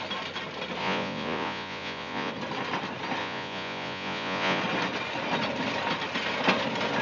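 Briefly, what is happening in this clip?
Vintage steam road roller running along a road, its steam engine working steadily, growing louder as it approaches and passes.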